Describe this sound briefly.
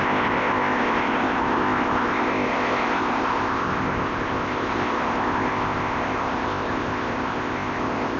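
Steady bus engine and traffic noise across a bus station.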